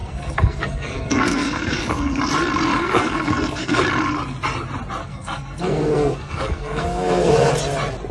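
Brown bear cub making drawn-out, rising-and-falling low calls, a few in a row, strongest near the end.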